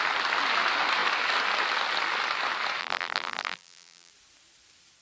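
Radio studio audience applauding, a dense clapping that cuts off suddenly about four seconds in.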